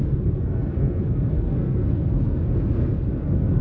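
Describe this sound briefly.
Steady cabin noise inside a Boeing 737 on the runway: the jet engines and the low rumble of the aircraft rolling on the ground, with a faint steady hum over it.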